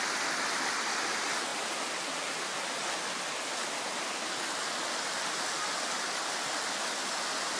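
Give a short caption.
Mountain creek rushing over and between boulders: a steady rush of water.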